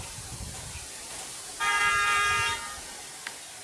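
A vehicle horn sounds once near the middle, a steady honk of about a second.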